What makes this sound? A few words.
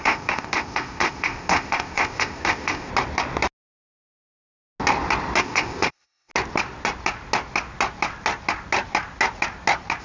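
pogo stick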